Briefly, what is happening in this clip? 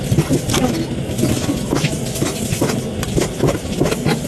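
Cleaver chopping cooked meat on a plastic cutting board: irregular knocks of the blade on the board, mixed with clicks of metal tongs.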